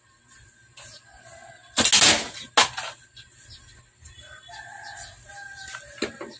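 Chickens: a sudden loud flurry about one and a half seconds in and a shorter one just after, then faint short clucks.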